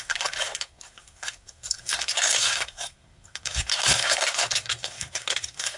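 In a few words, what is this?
plastic bag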